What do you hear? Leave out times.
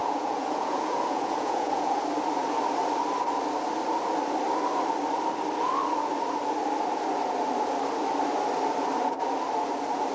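Steady machinery drone on a ship's upper deck near the funnel, a constant rushing hum with a faint wavering tone in it.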